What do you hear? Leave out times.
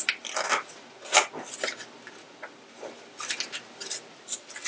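Rattan reed being threaded and pulled through the woven sides of a reed basket: irregular crackling, creaking and scraping as the stiff reed rubs past the weavers.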